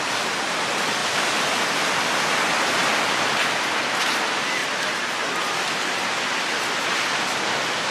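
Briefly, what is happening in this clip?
Pacific surf breaking and washing up the sand.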